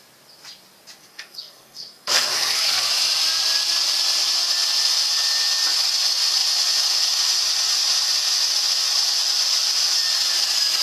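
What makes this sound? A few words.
table saw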